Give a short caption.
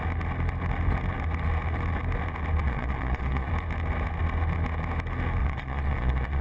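Quad bike (ATV) engine running while riding over grass tracks, with a steady low engine note.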